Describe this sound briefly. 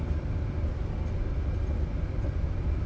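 A car driving: a steady low rumble of engine and road noise that holds even throughout.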